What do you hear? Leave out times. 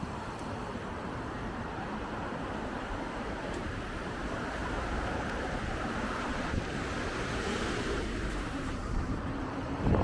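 City street traffic on wet roads.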